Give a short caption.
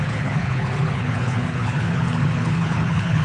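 Stadium crowd cheering and applauding a goal, a steady roar of noise without any single standout sound.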